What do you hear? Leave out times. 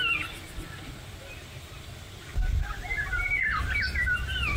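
Small songbirds chirping in short, quick phrases a few times over, against a quiet outdoor background.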